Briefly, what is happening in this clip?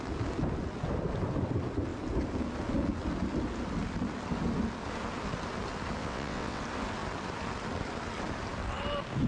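Heavy downpour of rain with thunder rumbling repeatedly through it, in a severe thunderstorm.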